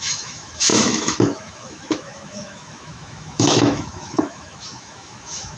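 Handling noise: a few knocks and clatters as a washing machine timer switch and its wires are picked up and set down on a wooden workbench. The loudest knock comes about three and a half seconds in.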